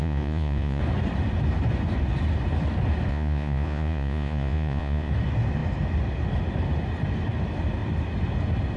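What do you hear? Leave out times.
Long freight train of Talbot-type self-discharging hopper wagons rolling past steadily, the wheels giving a continuous low rumble over the track.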